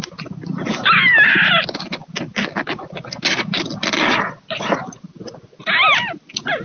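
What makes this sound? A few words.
kitten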